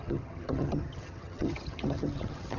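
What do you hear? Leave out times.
Water slapping against the hull of a plastic sit-on-top kayak on choppy sea, making irregular low knocks and thuds.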